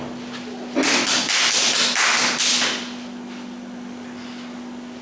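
About a second in, a quick run of about seven sharp smacks, roughly four a second, lasting about two seconds, over a steady electrical hum.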